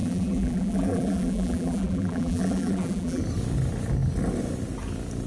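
Young orange tabby kitten purring steadily while being stroked along its back.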